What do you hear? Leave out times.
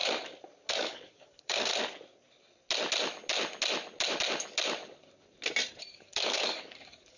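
Semi-automatic pistol fired in rapid strings of several shots.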